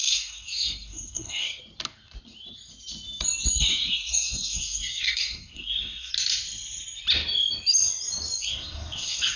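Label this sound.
flycatcher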